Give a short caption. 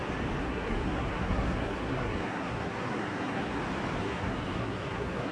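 Surf on a beach: a steady rush of small waves breaking and washing ashore.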